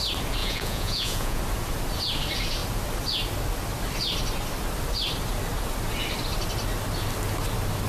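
A bird chirping faintly in the background: short high chirps, about one a second, over a faint low hum.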